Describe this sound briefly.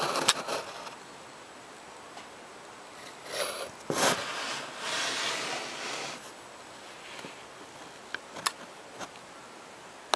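Handling noise from a handheld camera: scattered sharp clicks and a few short rustling, scraping bursts.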